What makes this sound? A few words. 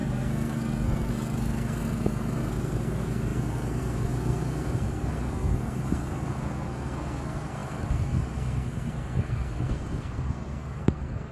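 truck engine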